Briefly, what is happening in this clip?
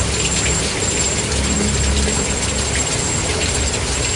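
Outdoor ambience.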